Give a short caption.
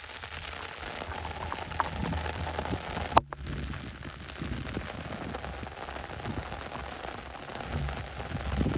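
Steady rain falling on tall prairie grass, a fine even patter with scattered small drop ticks.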